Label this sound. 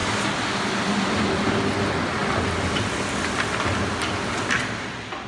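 machine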